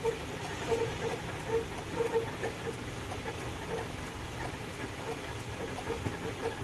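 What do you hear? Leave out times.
Coal truck's diesel engine running at low speed, heard from inside the cab.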